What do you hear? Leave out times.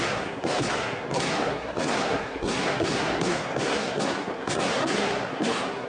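Heron PSP 3-1A 50-shot fan-shaped firework cake firing.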